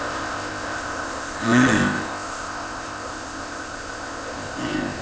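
Steady mains hum and buzz over hiss from a Viking solid-state record player's amplifier and speaker, turned up with no record playing. It is powered through an isolation transformer with the plug reversed. A man's voice murmurs briefly twice, about one and a half seconds in and near the end.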